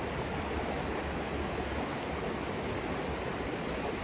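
The Manzanares river rushing over rocks: a steady, even rush of water.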